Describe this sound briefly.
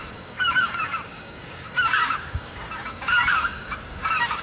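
Wild birds calling over a steady, high insect drone.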